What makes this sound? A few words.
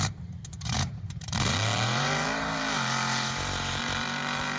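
truck engine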